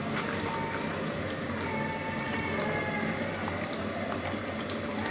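Steady rushing background noise with a low hum, faint pitched sounds drifting in and out, and a few light clicks of a plastic spoon against a plastic bowl as runny batter is stirred.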